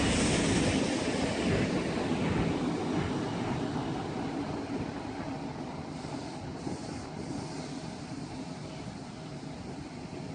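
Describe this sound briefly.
A PKP Intercity EP09 electric locomotive running light.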